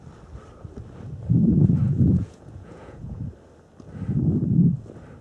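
Wind buffeting the camera microphone in two strong gusts on an open summit, with footsteps crunching on loose rock between them.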